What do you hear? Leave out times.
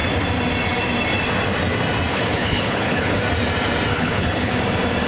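Double-stack intermodal freight train's well cars rolling past: steel wheels running on the rails in a steady, loud noise, with faint high-pitched squeals from the wheels.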